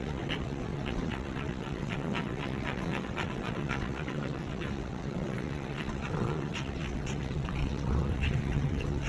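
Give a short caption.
A dog panting quickly and steadily with its mouth open, the stress panting of a dog frightened by thunder.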